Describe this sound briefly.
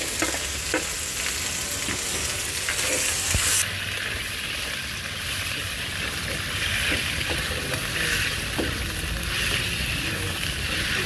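Raw chicken pieces sizzling in hot oil in a wok while being stirred and turned with a spatula.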